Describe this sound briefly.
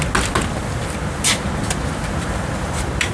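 Knocking on a house's front door.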